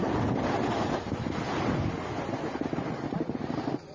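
Skis sliding and scraping over packed snow, loudest in the first second or two, then easing off and stopping about four seconds in, with scattered small ticks and knocks.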